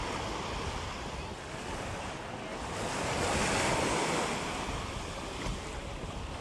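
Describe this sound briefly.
Small surf breaking and washing up a sandy beach.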